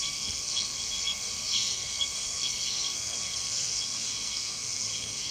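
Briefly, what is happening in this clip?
Cicadas singing: a continuous high-pitched chorus with a steady pulsing tone, bird-like enough to be taken for birds. A late-season cicada still calling in November, expected to go on for about another month.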